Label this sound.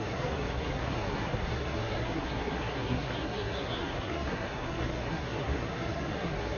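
background noise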